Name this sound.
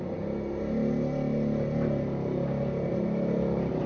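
cart engine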